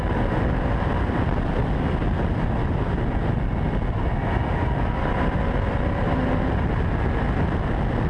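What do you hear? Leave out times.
Caterham R500's four-cylinder engine pulling hard at speed.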